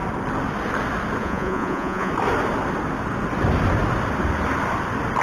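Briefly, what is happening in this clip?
Ice hockey play on a rink: a steady rushing noise broken by about five sharp knocks or scrapes, two of them with a heavy low thud.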